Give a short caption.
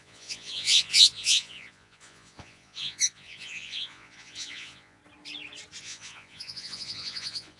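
A flock of budgerigars chirping and chattering: many short, high chirps overlapping.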